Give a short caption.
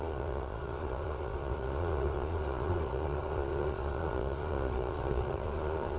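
Regional train running, heard from inside its unoccupied rear driver's cab: a steady drone of motor and wheels on rail.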